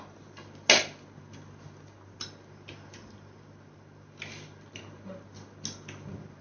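Close-up eating sounds of people eating rice and vegetables with their hands: scattered short mouth clicks and smacks of chewing, with one louder crunchy click about a second in. A faint steady low hum runs underneath.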